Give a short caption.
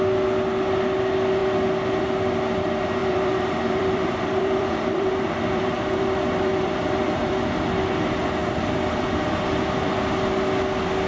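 JR Freight EF81 AC/DC electric locomotive's cooling blowers running with a steady hum, holding two constant tones, as the locomotive pulls its freight train slowly away.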